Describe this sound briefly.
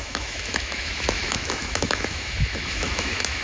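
Firewood burning in a portable grill, crackling with irregular sharp pops over a low steady rumble.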